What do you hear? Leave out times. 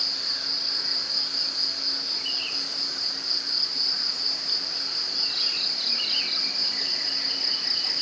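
Dense insect chorus of the rice fields: a steady, high-pitched trill that pulses rapidly, with a fainter, even higher band above it. Scattered short chirps sound over it, and a faint low hum runs beneath.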